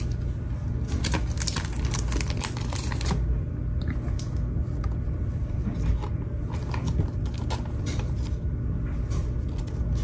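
Trading cards and a clear plastic card sleeve being handled: crinkling plastic and light clicks of card stock, busiest about one to three seconds in, then sparser.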